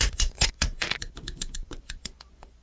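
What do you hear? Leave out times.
Plastic model-kit parts clicking and snapping as they are pressed together, with sprue nippers snipping parts off a chrome-plated runner. Many sharp clicks come in quick clusters, with sparser ones between.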